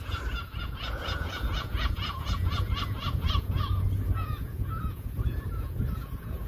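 Birds calling in a rapid run of short, repeated sharp notes, about four a second, fading after a few seconds. A low rumble of wind on the microphone runs underneath.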